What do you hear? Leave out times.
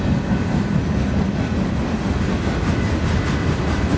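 Freight cars of a passing train rolling over a grade crossing: a steady, loud rumble and clatter of wheels on rail.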